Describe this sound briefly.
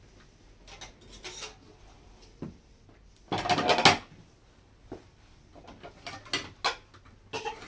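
Dishes and a serving tray being set down and handled on a floor cloth.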